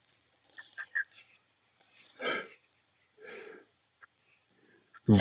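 A man's voice imitating a car going past: one loud, short tone falling in pitch near the end.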